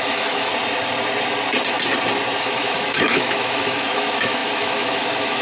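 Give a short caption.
Sharp metallic clinks and taps as a square-tube steel jig bar is handled against the stainless-steel tubes of an exhaust manifold on its welding fixture, over steady workshop noise.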